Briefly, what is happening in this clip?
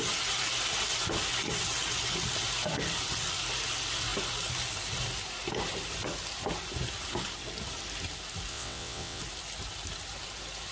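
Diced potatoes sizzling in hot oil in a nonstick pan.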